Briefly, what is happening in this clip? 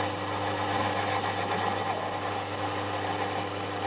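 Metal lathe cutting a groove into a spinning ball with a grooving tool: a steady, high-pitched squeal from the cut over the machine's hum.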